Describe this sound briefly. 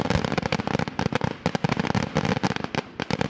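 Daytime fireworks barrage: a dense, continuous volley of rapid bangs and crackling reports from shells bursting overhead, with no let-up.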